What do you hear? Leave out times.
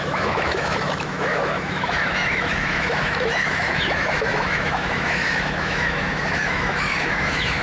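Wetland bird ambience: many short, faint bird calls scattered throughout over a steady background chorus.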